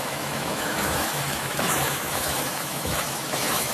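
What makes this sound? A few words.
frying meat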